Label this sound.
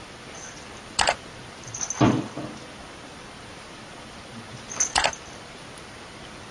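taps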